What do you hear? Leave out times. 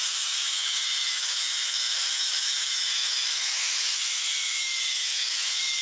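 Makita angle grinder running at a steady pitch, its disc grinding steel staples flush off stacked MDF templates.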